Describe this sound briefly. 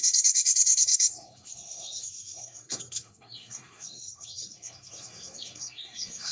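Male olive-backed sunbird singing.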